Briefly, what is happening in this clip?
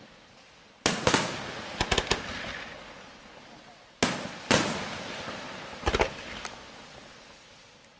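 Aerial firework shells bursting in volleys.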